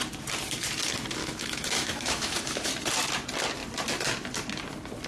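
A sheet of paper being unfolded and handled, crinkling and rustling in quick irregular crackles.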